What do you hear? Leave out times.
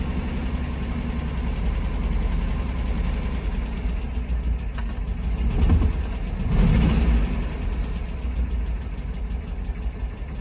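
1967 Porsche 912's air-cooled flat-four engine running at idle as it warms up after a cold start, heard from inside the cabin.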